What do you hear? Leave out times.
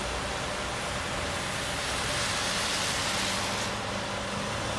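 Cars driving one after another through standing floodwater. Each pass swells and fades as a rush of tyre spray: about five in all.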